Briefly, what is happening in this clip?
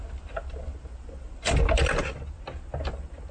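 Plastic wiring connectors being unclipped and pulled from the back of a factory Toyota head unit: a series of sharp clicks and rattles.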